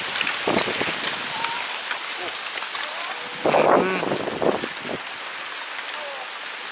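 Storm wind and the first rain of a summer thunderstorm, a steady rushing hiss that swells in gusts. A voice speaks briefly about halfway through.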